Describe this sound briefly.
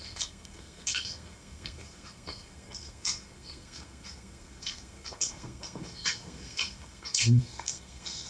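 Chewing and small mouth clicks of someone eating rice and chicken by hand, irregular sharp ticks throughout.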